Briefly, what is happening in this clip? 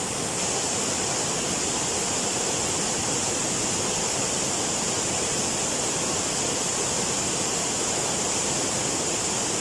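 Steady rushing of a waterfall pouring over rocks, with the stream running close by.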